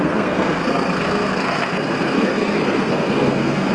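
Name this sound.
vehicle engine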